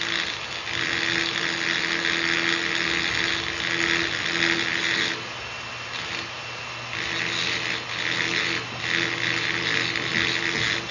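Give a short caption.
A Dremel rotary tool on a flexible shaft runs steadily with a metal-cutting bit, grinding and smoothing a port of a Stihl 034 AV chainsaw cylinder.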